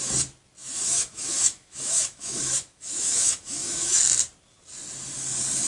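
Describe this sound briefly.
Flat paintbrush loaded with paint scrubbing back and forth across a stretched canvas.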